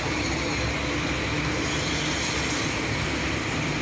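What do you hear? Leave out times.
Steady outdoor background rumble of distant road traffic.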